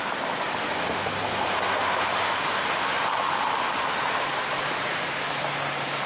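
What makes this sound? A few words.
rain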